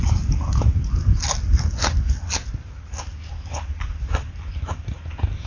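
Close-miked chewing of a mouthful of food, with crisp crunches and wet mouth clicks. Wind buffets the microphone with a low rumble for the first half, then eases.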